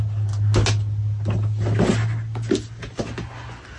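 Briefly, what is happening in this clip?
Small cardboard gift box being handled and opened: scattered light knocks, taps and rustles of the box and its lid, over a low steady hum.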